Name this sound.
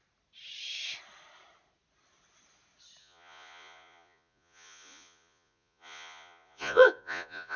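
breathing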